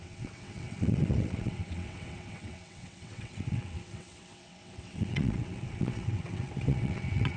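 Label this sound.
wind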